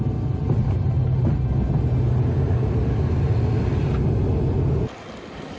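Cabin noise of an ATR twin-turboprop airliner on its landing roll: a loud, steady low drone of the engines and propellers with runway rumble. It cuts off abruptly about five seconds in to a much quieter, even outdoor noise.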